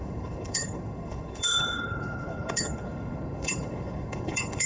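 Dance chimes floor panels sounding bright, bell-like chime notes as hands press them: about seven short, uneven strikes, one of which rings on for about a second.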